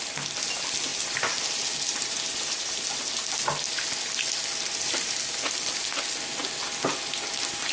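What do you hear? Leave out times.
Pork belly, kimchi and mushrooms sizzling steadily on an electric grill pan, with occasional short clicks and taps from eating.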